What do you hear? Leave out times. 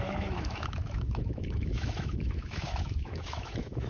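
Water splashing and sloshing as a plastic toy dump truck loaded with wet gravel is pushed through shallow water.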